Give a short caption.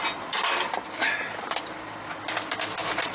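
Light clicks and clinks of small metal cookware, a stainless bowl and an aluminium mess-tin lid, being handled on a camp table.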